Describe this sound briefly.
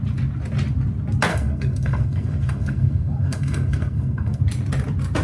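Scattered light clicks and taps of papers and pencils being handled at classroom desks, over a steady low room hum.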